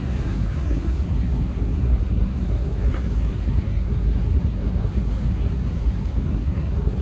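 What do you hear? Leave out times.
Steady low rumble of a harbour ferry under way, with wind buffeting the microphone.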